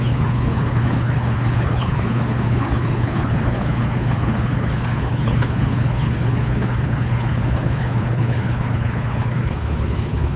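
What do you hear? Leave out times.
Lawn mower engine running steadily, a low even drone.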